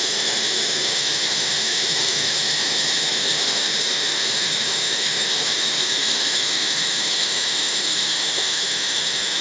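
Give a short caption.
Insect chorus, cicada-like, making a steady high-pitched drone with one shrill, unchanging tone on top.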